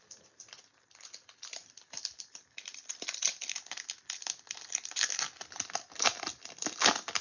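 Foil wrapper of a Topps 2022 Series 2 baseball card pack crinkling and tearing as it is pulled open by hand. There are a few light crackles at first, then dense, continuous crinkling from about two and a half seconds in.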